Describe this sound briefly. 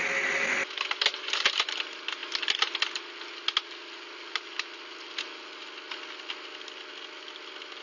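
A screw-cone log splitter driven off a car's wheel hub boring into a log, which cracks and splinters again and again over a steady low hum from the turning drive.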